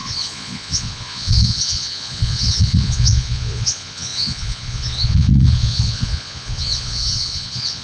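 Small birds chirping over and over, high and brief, with irregular low rumbles and bumps on the microphone; the loudest bump comes a little before five and a half seconds in.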